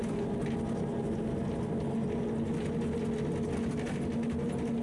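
Ikarus 260.50 city bus's diesel engine running steadily under way, heard from inside the passenger cabin over low road rumble.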